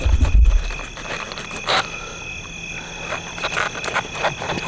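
Steady insect chorus, several high trilling tones held without a break. A low rumble on the microphone covers the first second, and short rustles and clicks come and go after it, one sharper about two seconds in.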